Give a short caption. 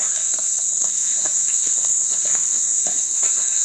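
A steady, high-pitched insect chorus, with the faint clip-clop of draught horses' hooves as they pull a forecart along the road.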